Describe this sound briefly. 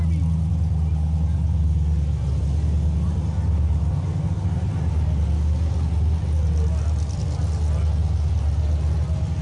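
Supercharged V8 of a 1957 Chevrolet sedan rumbling steadily as it drives past in slow street traffic, with voices of people around.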